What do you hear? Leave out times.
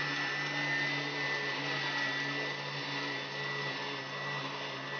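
Upright vacuum cleaner running on carpet: a steady motor hum with a high whine on top, the sound swelling and easing with each push and pull of the cleaner.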